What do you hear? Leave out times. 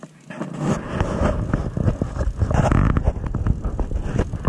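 Wind buffeting the camera microphone.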